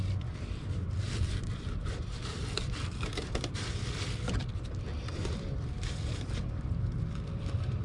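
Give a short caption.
Fillet knife slicing and scraping on a plastic cutting board with scattered light clicks, cutting the pin bones out of black margate fillets, over a steady low hum.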